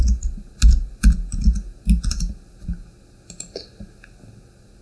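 Typing on a computer keyboard: a quick, irregular run of key clicks with dull thuds for about two and a half seconds, then a few faint clicks, then quiet.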